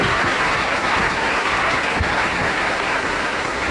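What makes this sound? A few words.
applause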